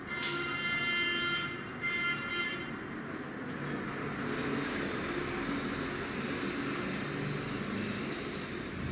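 A horn-like pitched tone sounding twice: once for about a second, then again briefly, over a steady background hum.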